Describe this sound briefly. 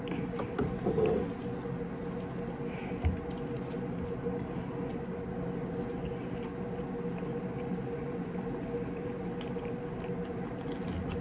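Knife and fork cutting chicken and clinking against a ceramic plate every so often.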